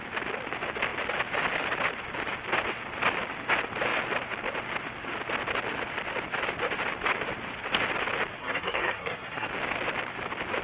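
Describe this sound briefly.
Wind buffeting the microphone of a motorcycle-mounted camera at road speed, a steady loud rush.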